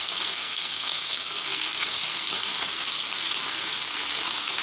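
Floured cod fillet sizzling in a frying pan of foaming butter, olive oil and lemon juice: a steady crackling hiss.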